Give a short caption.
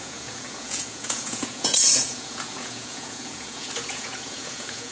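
A ladle knocking and scraping against a stainless-steel pot as a thick, simmering herbal decoction is stirred. There are a few sharp clinks.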